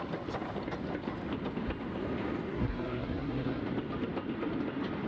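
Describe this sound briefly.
Victorian Railways J class steam locomotive J549 working a train as it approaches.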